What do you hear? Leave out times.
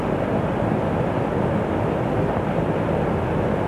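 Steady running noise of a motor car under way: an even rumble and road hiss with a faint low hum.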